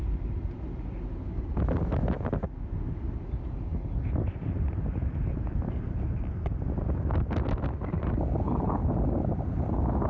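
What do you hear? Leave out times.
Wind buffeting the microphone of a moving car, in uneven gusts over the car's steady low road and engine rumble.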